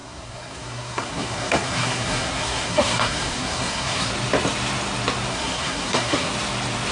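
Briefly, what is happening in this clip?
Diced chicken sizzling in a stainless steel frying pan while it is stirred with a wooden spatula, the spatula knocking against the pan every so often.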